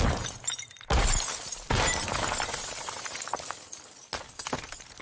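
Wine glass shattering on asphalt. A rush of noise fades over the first second, then comes a loud crash about a second in and a second smash soon after. Scattered tinkles of glass shards follow and die away.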